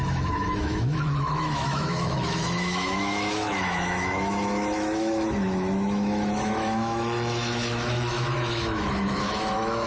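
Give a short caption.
Cars drifting: engines revving, their pitch rising and falling over and over, with tyres squealing and skidding on the asphalt.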